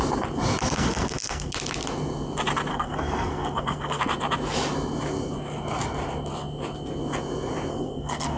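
A few sharp clicks of a paint marker being handled, about half a second in, then its felt nib scratching and scraping across paper as a white acrylic swatch is laid down.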